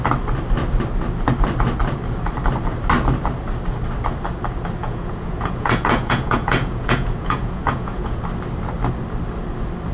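Light, irregular taps of a soft wad dabbing wet acrylic wash off the painted surface of a dice-rolling tray, with a quick run of louder taps a little past halfway. A faint steady hum lies underneath.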